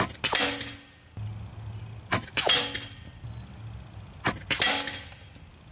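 .22 RAW HM1000X LRT PCP air rifle firing three shots about two seconds apart. Each shot is a sharp crack followed a fraction of a second later by a louder burst with a ringing tail.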